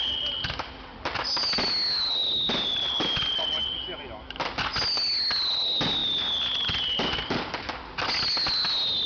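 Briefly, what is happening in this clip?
Fireworks display: steady bangs and crackling.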